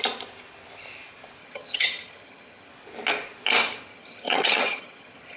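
Metal fittings of a PCP air-gun fill adapter, a knurled black body and a brass connector, clinking and knocking as they are picked up and set down on a concrete floor: a quick cluster of clicks at the start, then several sharper knocks, the loudest about three and a half seconds in.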